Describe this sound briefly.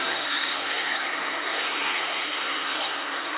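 Electric heat gun blowing hot air over wet epoxy resin to smooth the white layer.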